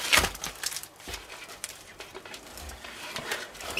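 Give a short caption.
Metal spatula scraping a frozen sheet of ice cream across a stainless steel pan and pushing it into rolls.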